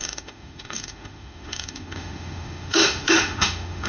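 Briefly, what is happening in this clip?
Ratchet wrench clicking slowly as the motorcycle's rear axle nut is tightened.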